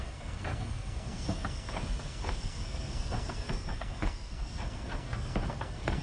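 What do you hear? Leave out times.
Narrow-gauge passenger carriages rolling slowly past, their wheels clicking and knocking irregularly over rail joints, over the low rumble of a diesel locomotive.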